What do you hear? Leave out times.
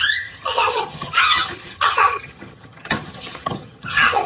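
A toddler squealing and laughing in a string of short, high calls that slide up and down in pitch.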